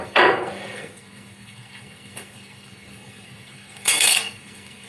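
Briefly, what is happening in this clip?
Dishes and kitchen utensils clattering as they are handled and set down on a counter.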